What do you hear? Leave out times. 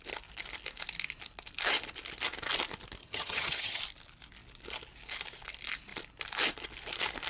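Foil trading-card pack wrappers (Panini Certified football) crinkling and tearing open, with stacks of cards being slid and flicked through in between.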